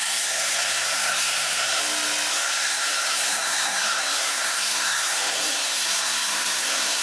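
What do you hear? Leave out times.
JCB corded jigsaw cutting through a thick live-edge wooden slab, a loud, steady sawing.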